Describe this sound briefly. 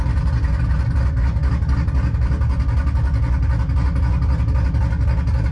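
Chevrolet Silverado's 4.8-litre V8 with a BTR Stage 4 truck cam idling steadily, warming up after a cold start.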